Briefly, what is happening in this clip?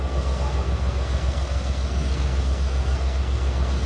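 Locomotive of a long freight train pulling away from a stop: a loud, steady, deep running sound with no breaks.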